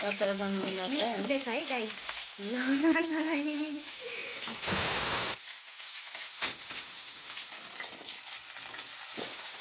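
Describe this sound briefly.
Green mango slices frying in oil in a non-stick wok, with a steady sizzle and the scrapes and clicks of a metal spoon stirring them.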